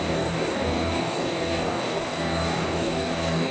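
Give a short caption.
Five upright car wash brushes spinning on their motors: a steady motor hum with several held tones under a continuous rushing whir of whirling bristles.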